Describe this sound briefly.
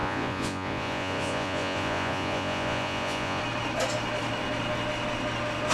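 Model railroad diesel locomotive running along the layout track, a steady mechanical hum with a few light clicks.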